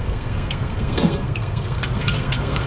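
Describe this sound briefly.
Egg fried rice being stir-fried in a wok over a high-heat gas burner: the burner's steady roar under the scraping and clanking of a metal spatula against the wok.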